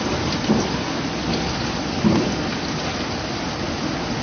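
Steady sizzling of onions frying in oil in a karahi, browning on the stove.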